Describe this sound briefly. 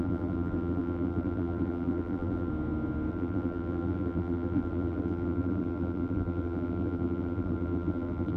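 Boeing 737-800's CFM56-7B jet engines heard from inside the passenger cabin during the climb: a steady drone carrying several engine tones.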